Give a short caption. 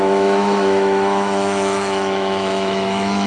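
Gas engine and propeller of a 27% CAP 232 radio-controlled aerobatic model plane in flight: an XYZ 50cc two-stroke on a 20x8 Xoar prop, buzzing steadily. Its pitch swells and sags gradually a few times as the plane manoeuvres.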